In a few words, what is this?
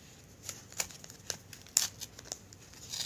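foil wrapper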